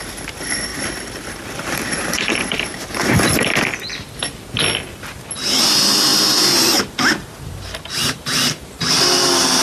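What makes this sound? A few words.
cordless drill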